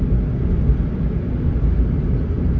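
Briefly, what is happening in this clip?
Steady low rumble of tyres and engine heard from inside a car's cabin while driving on a paved road.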